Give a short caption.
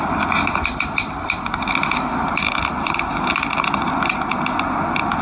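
Long fingernails tapping and scratching on a small round metal compact close to the microphone.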